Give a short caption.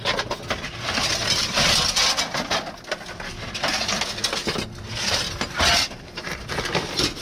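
Rummaging through dumpster trash: paper, cardboard and plastic bags rustling and scraping.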